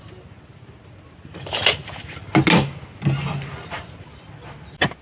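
Hand tools being handled on a wooden workbench: two sharp clicks about two and three seconds in, a short rustling scrape after them, and another click near the end, all fairly faint.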